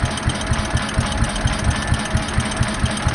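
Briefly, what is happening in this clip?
Fowler 1PA stationary engine running on a Solex carburettor.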